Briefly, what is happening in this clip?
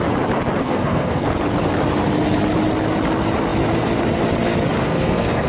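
Motorcycle engine running at speed under heavy wind noise, its pitch rising and falling with the revs.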